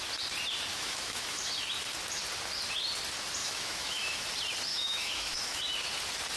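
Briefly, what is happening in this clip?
Steady rain with scattered drop impacts, and birds singing over it in many short, high chirps throughout.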